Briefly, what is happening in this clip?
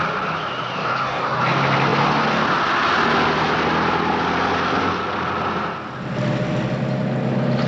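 A tipper lorry's engine starts and runs hard as the lorry pulls away, surging in loudness several times. It is cut through by several high squeals that fall in pitch.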